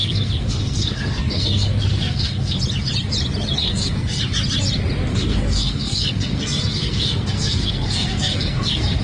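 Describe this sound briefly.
Many small birds chirping, a dense, unbroken stream of short high calls, over a low steady rumble.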